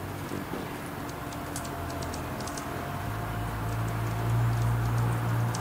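Red-breasted sapsucker pecking at its sap wells in tree bark: light, irregular clicking taps, bunched about two seconds in and again near the end. A low steady hum comes up in the background about halfway through.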